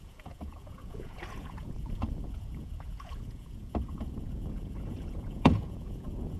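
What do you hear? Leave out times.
Canoe paddling.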